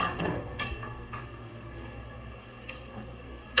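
A few sparse light clicks and clinks of aluminium pots and lids being handled on a gas stovetop, the sharpest one just before the end.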